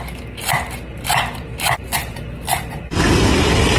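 A handful of sharp knocks about half a second apart. Then, about three seconds in, a steady hiss from a stainless steel steamer heating on its burner, with a light metal clink as its lid is set on near the end.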